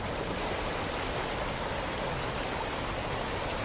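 Shallow, rocky creek flowing: a steady rush of water over stones.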